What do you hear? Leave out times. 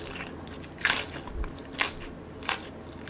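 Crunching and chewing of crisp fried dumplings.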